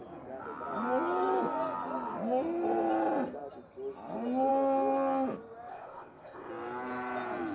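Several cattle in a pen mooing: about five long moos from more than one animal, some overlapping, each rising and then falling in pitch, the loudest a little past the middle.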